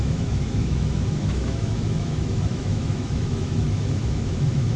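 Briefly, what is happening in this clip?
Cordless drill running in short bursts, its motor whine rising and falling.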